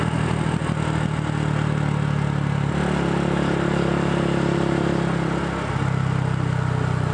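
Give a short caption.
Yamaha YZF-R125's single-cylinder four-stroke engine through an aftermarket Devil exhaust, heard from the rider's seat under way. The engine note rises and falls several times with throttle and gear changes.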